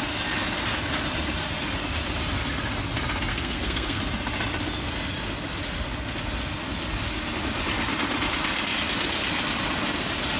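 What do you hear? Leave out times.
Double-stack intermodal train's well cars rolling past: a steady rumble and rattle of steel wheels on rail.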